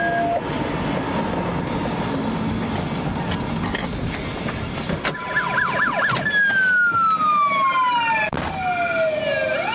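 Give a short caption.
Police car sirens, several overlapping, wailing up and down in pitch over a steady rumble.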